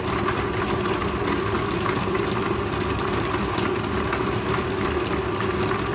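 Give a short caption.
A small electric motor runs steadily at one speed with a constant hum and whir.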